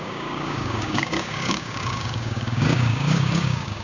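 Motorcycle engine running close by, growing louder and revving about three seconds in, then dropping away near the end, with a few sharp clicks along the way.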